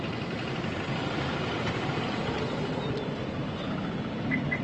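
Steady roadside traffic and engine noise, with two short high chirps a little past the middle.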